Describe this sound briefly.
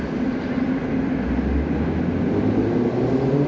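An 81-717.5A/714.5A metro train pulling away from the platform.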